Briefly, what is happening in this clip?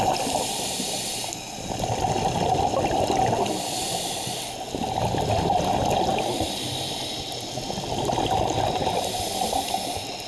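A scuba diver breathing through a regulator, heard underwater through a camera housing.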